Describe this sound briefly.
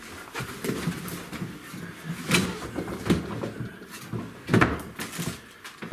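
Wooden chest of drawers being opened and rummaged through.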